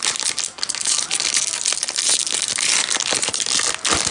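Foil wrapper of an Upper Deck Allure hockey card pack crinkling and tearing as it is ripped open by hand: a dense run of irregular crackles, the sharpest about four seconds in.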